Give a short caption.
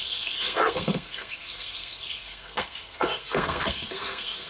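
Hammer blows fixing corrugated roofing sheets onto a coop roof.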